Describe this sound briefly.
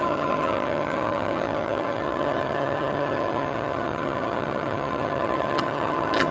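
Harrison L5A lathe running under power.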